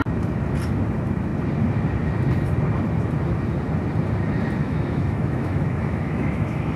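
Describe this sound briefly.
Steady rumble and rushing noise from inside a Shinkansen bullet train travelling at speed.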